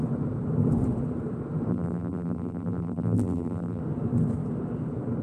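Road and engine noise inside a moving car: a steady rumble with a constant low hum, and a few faint ticks.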